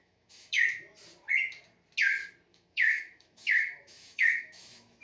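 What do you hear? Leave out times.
Congo African grey parrot squalling over and over.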